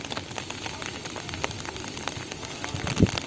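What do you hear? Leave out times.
Steady rain falling: an even hiss with many close drops landing as sharp, separate ticks.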